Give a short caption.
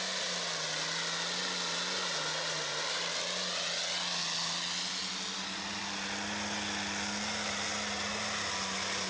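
Oliver 1850 super stock pulling tractor's turbocharged diesel engine running flat out while it drags a weight-transfer sled.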